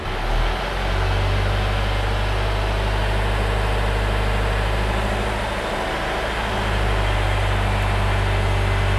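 Citroën C5 Mk1 engine idling steadily at about 1000 rpm. The electric radiator cooling fan does not come on with the air conditioning switched on, which the owner puts down to no refrigerant in the system after the crash.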